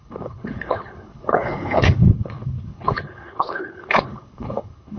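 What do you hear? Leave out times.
Footsteps crunching on a dirt hiking trail, an irregular run of soft scuffs and clicks with brief rustling between them.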